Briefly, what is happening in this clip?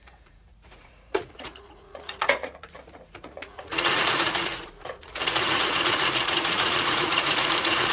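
Electric domestic sewing machine stitching.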